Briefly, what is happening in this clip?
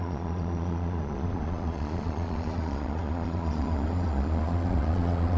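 Rail Runner Express commuter train departing, its MP36PH diesel locomotive passing close while pushing bilevel coaches.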